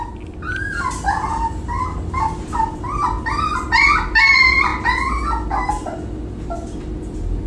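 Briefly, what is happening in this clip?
A cockatiel gives a short warbling whistle.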